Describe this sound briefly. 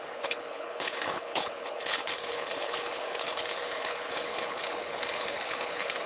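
Stick-welding arc crackling and sputtering as its electrode burns, driving high current through a copper-to-aluminium wire joint in a brass screw terminal under load test.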